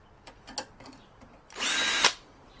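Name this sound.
power drill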